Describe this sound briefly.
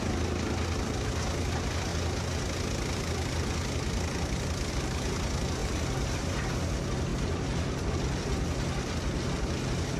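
1941 Farmall H's four-cylinder engine running steadily, turning a Gehl corn chopper through its driveshaft.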